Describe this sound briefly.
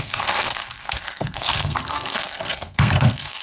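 Foam-bead slime being kneaded and squeezed by hand, the beads crackling and crunching in a continuous crinkle.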